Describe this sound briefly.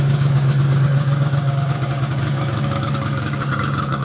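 Polaris 700-based two-stroke twin snowmobile engine, bored out with 800 cylinders, running through CPI aftermarket expansion-chamber pipes. It holds a steady note for long stretches and is blipped with quick throttle revs several times, each rev rising and falling in pitch.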